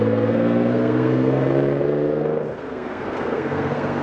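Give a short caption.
Audi R8's V10 engine running as the car rolls past.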